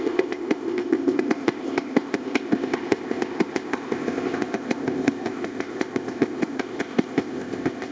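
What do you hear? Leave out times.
2003 Kawasaki KX250 single-cylinder two-stroke engine idling as it warms up from a cold start, with a fast popping exhaust note.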